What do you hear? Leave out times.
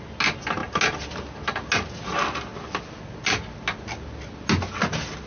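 Plastic clicks and knocks from handling a Xiaomi Mi Router 3C: its hinged plastic antennas are swung upright and the router is set down on the table. There are about seven separate sharp clicks.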